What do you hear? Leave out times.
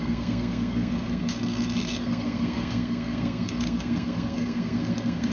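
Steady low hum with light, scattered clicks and taps from handling a plastic instrument cluster and a small needle-removal tool on a bench.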